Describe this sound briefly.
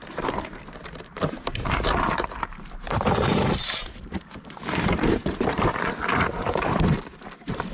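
Handling noises from a shot wooden target stand and its block of clay being taken apart by hand: wood knocking and scraping, crinkling and crumbling.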